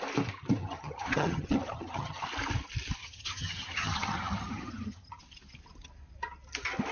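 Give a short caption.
Water splashing and sloshing as a steel bucket on a rope is dipped into a cement water tank and hauled up.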